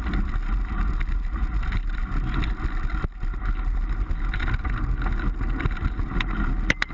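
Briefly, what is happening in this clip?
Bicycle riding fast over a dirt trail: a steady rush of wind buffeting the microphone and a rumble from the tyres, with frequent rattling knocks from the rough ground.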